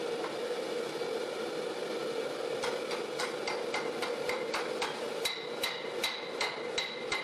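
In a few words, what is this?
hammer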